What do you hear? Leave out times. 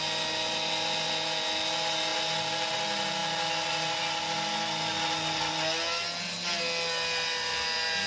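CNC gantry milling machine's spindle running while an end mill cuts a circular groove into an aluminium block: a steady whine over cutting noise, with faint tones gliding up and down as the cutter travels.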